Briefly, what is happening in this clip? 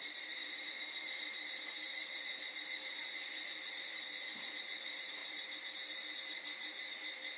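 Summer cicada chorus.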